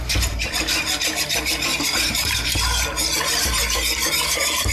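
Wire whisk beating cold milk and cornstarch in a pot, several quick scraping strokes a second against the pot's side and bottom, dissolving the starch.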